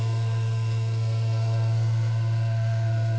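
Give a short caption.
Loud, steady machine hum.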